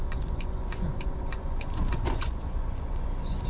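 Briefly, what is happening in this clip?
Lorry's diesel engine running steadily at low speed.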